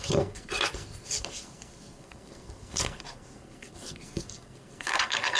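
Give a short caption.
Food packaging being torn open and crinkled.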